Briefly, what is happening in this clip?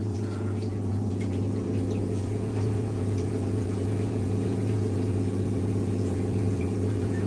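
Drain pump of an old Whirlpool front-loading washing machine running with a steady hum, water rushing through it as the machine drains.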